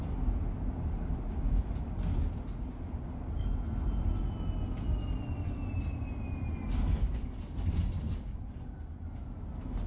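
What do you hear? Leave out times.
Cabin noise aboard a Mercedes-Benz eCitaro battery-electric bus on the move: a low road rumble with scattered rattles and knocks.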